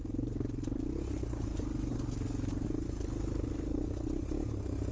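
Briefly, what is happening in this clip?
Honda 400EX quad's single-cylinder four-stroke engine running at steady, moderate revs under way on a dirt trail, with little change in pitch.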